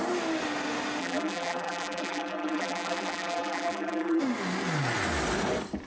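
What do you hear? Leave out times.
Vitamix blender motor blending tofu and water: it rises in pitch as it comes up to speed, runs steadily.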